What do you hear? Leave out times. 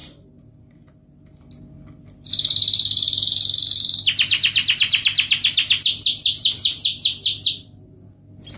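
Domestic canary singing in four long phrases. Each phrase mixes sweet chirps with a fast rattling roll of rapidly repeated notes, and short rising 'cuit' chirps come between phrases.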